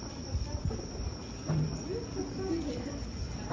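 Crickets chirring: one steady high-pitched tone that goes on without a break, with faint chatter of people in the street beneath it.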